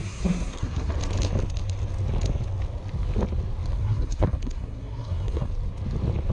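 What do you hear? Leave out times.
Riding noise of an electric mountain bike on a dirt trail: wind buffeting the action camera's microphone, a low rumble from the knobby rear tyre on the dirt, and many short knocks and rattles as the bike goes over bumps.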